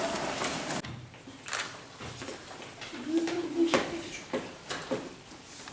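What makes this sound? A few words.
footsteps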